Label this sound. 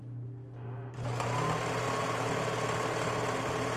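sewing machine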